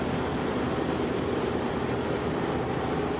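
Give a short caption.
Tractor engine running steadily at low revs as the tractor moves slowly along.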